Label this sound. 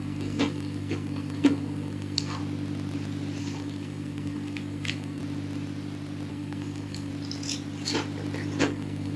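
chewing food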